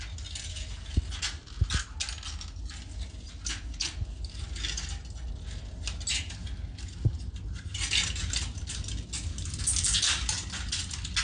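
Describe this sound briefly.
A DJI FPV drone's plastic shell and parts being pulled and broken apart by hand: irregular clicks, cracks and clinks with stretches of scraping.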